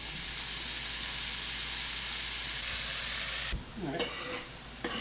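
Mushrooms sizzling loudly as they hit a smoking-hot oiled pan. The sizzle drops suddenly about four seconds in to a quieter frying sound.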